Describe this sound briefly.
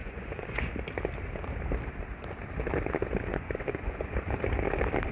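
Rain pattering steadily, with many sharp individual drop taps over a low rumble.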